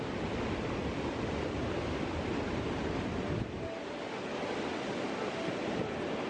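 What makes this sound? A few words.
waterfall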